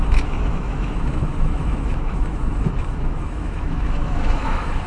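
Vehicle noise with wind on the microphone: a steady low rumble under a rushing hiss.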